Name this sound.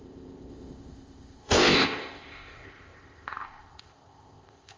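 rifle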